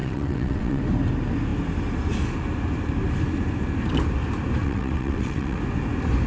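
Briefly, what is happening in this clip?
Autocar ACX side-loader garbage truck's engine running as it pulls up between stops, with air-brake hisses and scattered metallic clanks.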